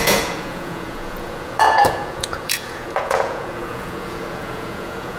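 A few sharp metal clinks and knocks of kitchen utensils against a stainless-steel stockpot: one near the start, a cluster about one and a half seconds in and more about two and a half seconds in, then quiet.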